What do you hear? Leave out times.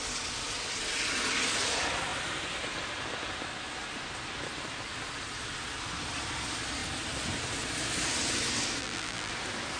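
Steady heavy rain, with cars passing on a wet road.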